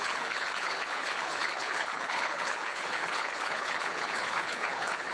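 Steady applause from a concert audience and the choir on stage, many hands clapping densely without a break.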